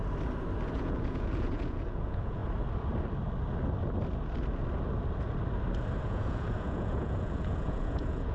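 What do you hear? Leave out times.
Steady, loud wind noise on the microphone of a camera on a bicycle descending at speed, with a few short knocks and clicks from the road.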